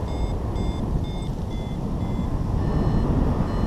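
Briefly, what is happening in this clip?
Paragliding variometer beeping in quick short chirps whose pitch steps up and down, its signal of climbing in lift.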